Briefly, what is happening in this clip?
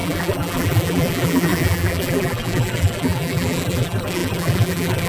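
Street traffic from close by: a steady low rumble of engines and tyres, with motorbikes and cars passing.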